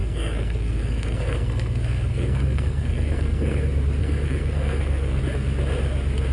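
Wind buffeting the microphone over the rumble of a mountain bike's tyres rolling across bare sandstone, with scattered light clicks and rattles.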